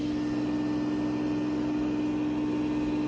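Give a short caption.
Sun Joe electric mulcher running with a steady motor whine. Its pitch sags briefly several times as compost material is pushed down the chute with the plunger and loads the cutter.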